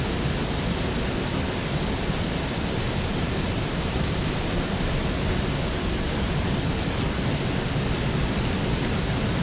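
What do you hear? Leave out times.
Steady rushing of water, surf and falling water together, with a deep low rumble.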